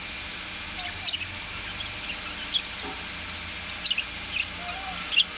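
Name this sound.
budgerigar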